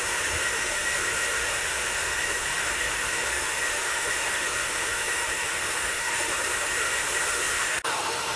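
Steam hissing steadily from a narrow-gauge Garratt steam locomotive standing at a station. About seven and a half seconds in, the sound cuts off abruptly and gives way to a rougher background noise.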